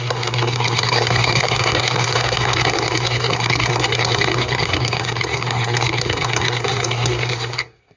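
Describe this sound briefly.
Electric sewing machine running at speed, its needle stitching rapidly through a thick elastic strap with hook-and-loop tape.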